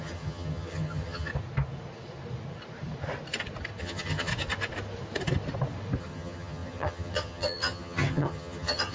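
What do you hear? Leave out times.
Telephone bell clapper rattled by hand against twin metal gongs, with no line current to drive it: short jingles.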